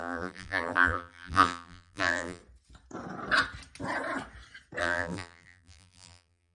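Small white dog growling and barking in a string of short, snappy bursts, stopping abruptly about six seconds in.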